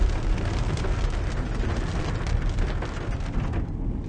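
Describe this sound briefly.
Heavy rain falling on a moving car's roof and glass, heard from inside the cabin, over a steady low rumble of tyres on the wet road.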